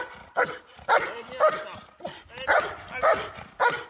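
German Shepherd barking at the helper during protection work: seven sharp, forceful barks at about two a second, with a brief pause midway.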